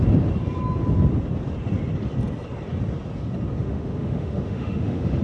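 Distant narrow-gauge steam train running through a curve, a low rumble mixed with gusty wind buffeting the microphone.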